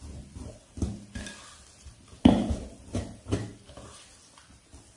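Metal wire whisk stirring thick cake batter with raisins in a glass bowl: irregular sloshing strokes and taps against the bowl, with one louder knock about two and a half seconds in.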